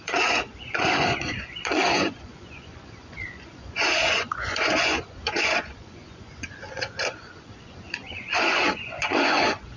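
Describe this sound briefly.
Round file rasping across the cutters of a chainsaw chain, sharpening it by hand: about nine short push strokes in three groups of three or four, each group on a new tooth, with light clicks of the file against the chain between strokes.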